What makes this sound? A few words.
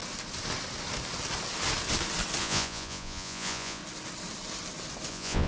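plastic sheet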